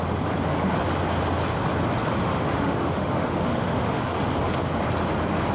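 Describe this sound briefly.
Wind buffeting the microphone over waves washing along the shore, with a low steady rumble underneath.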